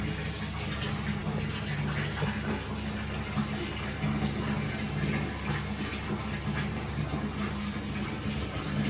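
Tap water running steadily into a plastic basin, filling it.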